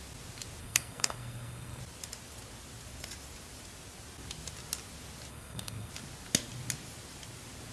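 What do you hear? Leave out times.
Jie Star plastic building bricks clicking as they are pressed together and handled: a few sharp snaps.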